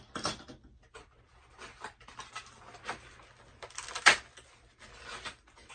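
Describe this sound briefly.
Doll packaging being handled and pulled apart by hand: irregular clicks, crackles and rustles of cardboard and plastic.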